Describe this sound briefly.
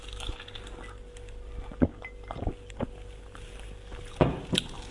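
Close-up chewing of breaded chicken cutlet and sausage, picked up by a lapel microphone, with irregular clicks of chopsticks on a ceramic plate over a steady hum.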